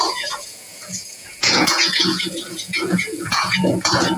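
Metal spatula scraping and clanging against a steel wok while chicken is stir-fried. The clatter starts abruptly about one and a half seconds in and carries on as rapid repeated strikes.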